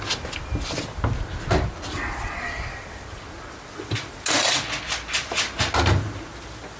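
Clicks and knocks of a metal bracket being handled and set against a wooden ledger board, then a short burst from a cordless driver running a screw into it about four and a half seconds in, followed by a few more quick clacks.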